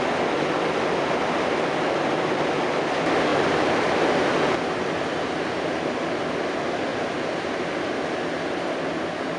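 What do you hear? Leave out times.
Inside an MR-73 rubber-tyred metro car running through a tunnel: a steady, loud rush of running noise.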